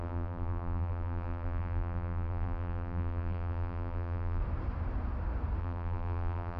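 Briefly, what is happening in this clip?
Steady jet engine noise from a four-engined Boeing 747 rolling out on the runway just after touchdown, a continuous rumble with engine tones slowly shifting in pitch.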